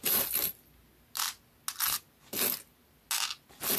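Small metal charms jingling and clinking as a hand stirs them in a cloth pouch, in about six short separate rattles.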